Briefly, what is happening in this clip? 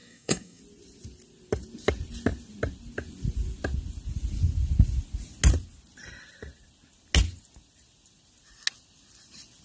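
Small hatchet chopping an upright log into firewood: several sharp chops at uneven intervals.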